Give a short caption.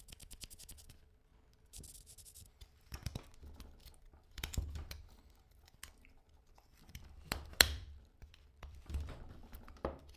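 Carving knife slicing and shaving a stick of hard black locust wood, one irregular cut after another, each a short crisp scraping tear, with a few louder cuts along the way.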